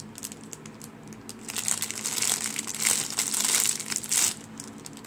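Clear plastic packaging bag around a squishy toy crinkling and crackling as hands handle it and work it open. It is faint at first, loudest and densest from about two seconds in until about four and a half seconds, then thins out to scattered crackles.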